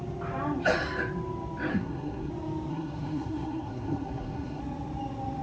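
Siemens C651 metro train heard from inside the car: a steady traction-motor whine over the running noise, falling slowly in pitch as the train slows. A couple of short, sharp noises break in about a half and one and a half seconds in.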